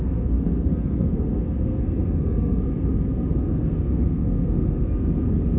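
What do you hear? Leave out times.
Jet airliner's engines at takeoff thrust and wheels on the runway, heard inside the cabin.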